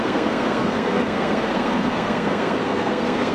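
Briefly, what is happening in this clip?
Carrier 5H-120 twelve-cylinder open-drive reciprocating refrigeration compressor running in a ship's machinery space: loud, steady mechanical noise with a steady hum, and a few faint ticks now and then.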